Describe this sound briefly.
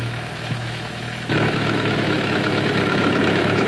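Farm tractor engine running steadily while pulling a plough.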